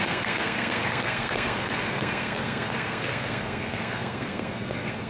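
Scattered hand claps that swell into light applause and then die away over the next few seconds.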